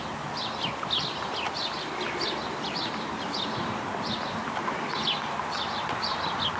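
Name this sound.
bird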